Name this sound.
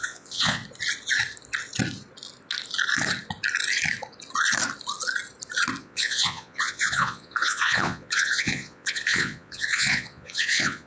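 ice chewing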